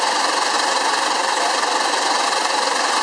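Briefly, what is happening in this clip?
Small steam engine, a steam-shovel swing engine driving a belt pulley, running steadily with a fast, even mechanical clatter.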